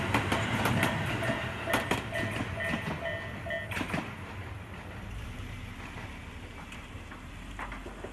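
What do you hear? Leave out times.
Japanese level-crossing warning bell ringing in a steady repeating ding while an electric commuter train passes over the crossing, its wheels clattering over the rail joints.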